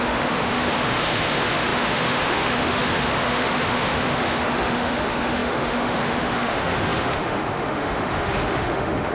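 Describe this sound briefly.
Onboard audio of a Sky Surfer electric RC plane in flight: loud wind rushing over the microphone with the electric motor and propeller giving a steady high whine.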